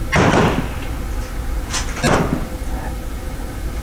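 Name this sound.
rifle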